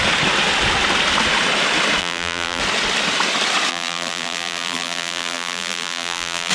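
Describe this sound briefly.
Small mountain stream cascading in thin falls down rock slabs into a shallow pool: a steady rushing splash of water.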